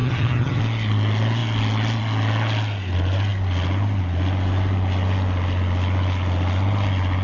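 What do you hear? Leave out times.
Big farm tractors' diesel engines running hard under heavy load, pulling mouldboard ploughs through stubble at speed.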